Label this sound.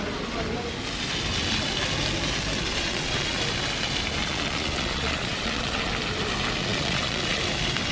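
fountain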